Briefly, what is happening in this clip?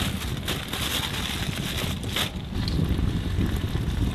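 Wood campfire crackling under a cooking grill.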